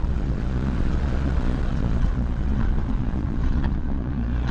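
Wind rushing over the microphone of a camera on an engineless soapbox cart coasting downhill at about 40–50 km/h, with the rumble of its wheels rolling on asphalt. A couple of faint knocks come near the end.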